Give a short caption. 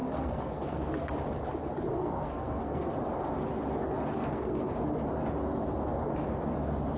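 Domestic pigeons cooing, many short coos repeated over and over, above a low steady rumble.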